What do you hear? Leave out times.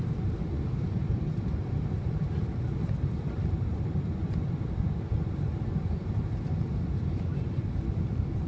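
Steady low rumble of an airliner, heard inside the passenger cabin. It holds even throughout, with no change in engine pitch.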